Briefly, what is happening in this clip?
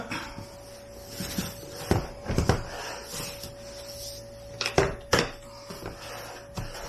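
Hard plastic instrument carrying case being pulled from a cardboard box and set down on a table, giving a series of irregular knocks and thumps with handling noise between them.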